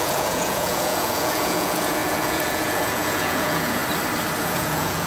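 Steady diesel-like engine sound from radio-controlled scale-model construction machines, over the continuous rush of stream water.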